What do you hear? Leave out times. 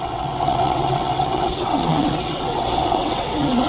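Cold tap water running from a kitchen faucet into a pan of wild bird seed, filling the pan.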